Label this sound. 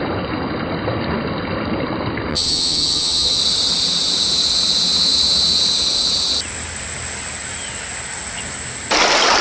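stream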